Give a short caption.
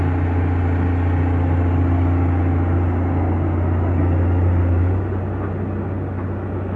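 Kato HD700VII hydraulic excavator's diesel engine running steadily under digging load.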